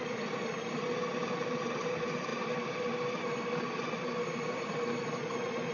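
The built-in conical burr grinder of a Breville Barista Express espresso machine running steadily, grinding coffee beans straight into the portafilter. Its motor gives an even, unbroken whir.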